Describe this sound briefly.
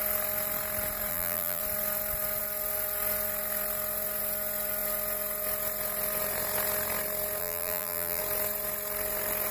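Battery-electric 800-size RC scale helicopter hovering and flying low.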